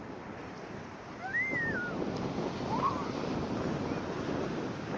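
Small surf breaking and washing up a sandy beach, a steady rush of water. A child's high-pitched voice calls out briefly about one and a half seconds in, and again more shortly about three seconds in.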